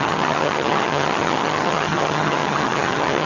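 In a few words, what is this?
running water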